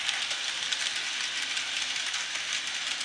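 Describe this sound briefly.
Bachmann N-scale Durango and Silverton 0-6-0 model steam locomotive running around the track with its coaches, a steady high whir of the small motor and wheels on the rails.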